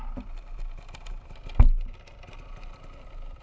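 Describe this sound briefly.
Dirt bike engine revving up and down while riding over a snowy trail.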